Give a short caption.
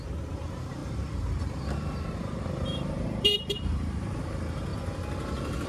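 Motorcycle engine running under road rumble while riding slowly through town traffic.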